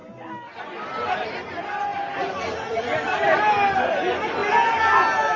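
A crowd of many people talking and shouting at once, with no single voice standing out. It swells about half a second in and cuts off abruptly at the end.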